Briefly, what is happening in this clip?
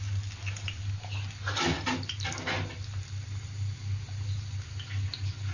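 Egg-soaked bread slices sizzling in hot oil in a frying pan.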